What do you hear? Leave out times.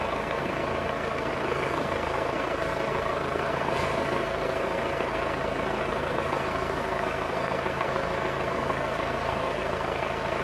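Vehicle engine idling steadily.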